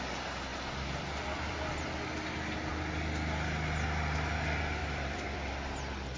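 A motor vehicle's engine running close by over steady outdoor noise. It swells through the middle and eases off near the end.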